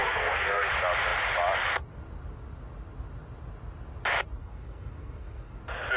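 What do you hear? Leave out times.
Railroad radio transmission over a scanner.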